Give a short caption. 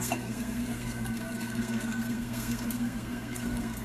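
Slices of bread being laid onto a hot ridged grill pan.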